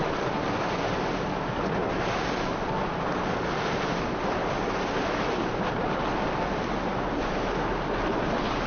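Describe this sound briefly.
Rushing wind and breaking waves, with wind buffeting the microphone.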